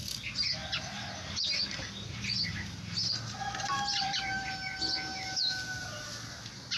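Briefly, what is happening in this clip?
Green chillies being sliced by hand with a small knife over a stone mortar: a long run of small crisp cuts. Chickens call in the background.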